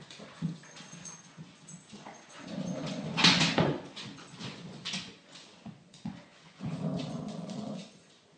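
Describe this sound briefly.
Dogs (white bully-type dogs and Yorkshire terriers) play-fighting: stretches of low growling and a few short, sharp barks.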